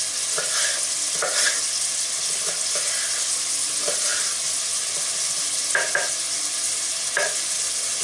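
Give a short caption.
Chopped onions sizzling steadily in oil in a pot, with a kitchen knife cutting a red bell pepper on a wooden cutting board.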